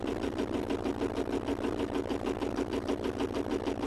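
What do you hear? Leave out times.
A sailboat's engine running steadily with a fast, even throb.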